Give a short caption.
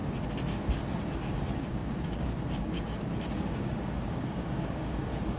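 A pen scratching across paper in a run of quick short strokes, drawing small marks.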